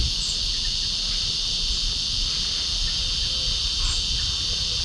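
Steady high-pitched chorus of insects trilling without a break.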